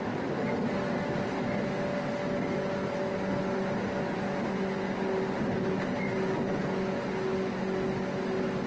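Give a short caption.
JR 115 series electric multiple unit heard from inside the car as it runs along.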